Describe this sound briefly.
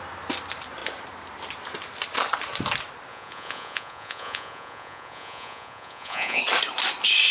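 Scattered knocks, creaks and crunches of footsteps and handling on a debris-strewn floor around an old wooden door.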